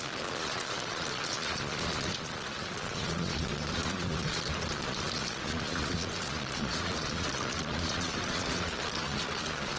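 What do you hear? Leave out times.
Heavy rain pouring down.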